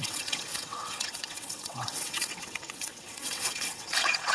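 Small fish and wet mud being handled in a plastic basket: faint wet crackling and squelching, with a louder sudden noise about four seconds in.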